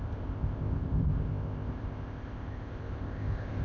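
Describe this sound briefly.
Wind buffeting an action camera's microphone while riding along a road, a steady low rumble with road noise.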